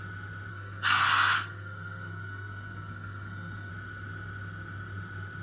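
ESU LokSound 5.0 sound decoder in an HO-scale SBB Ee 6/6 electric shunting locomotive model, playing the standing locomotive's sound through the model's small loudspeaker: a steady electric hum with a high steady whine. About a second in comes a short, loud hiss lasting about half a second.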